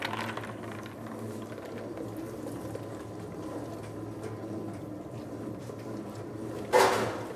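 G.Paniz spiral dough mixer running steadily at low speed while ice-chilled water is poured from a plastic bucket into its bowl of dough. A short sharp noise near the end.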